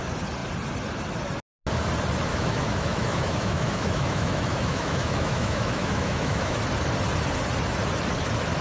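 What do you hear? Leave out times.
Waterfall: a steady, even rush of falling water.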